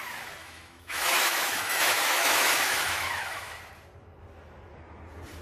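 Corded handheld power tool running in two bursts: the first trails off about half a second in, the second starts just after and runs for about two seconds before dying away.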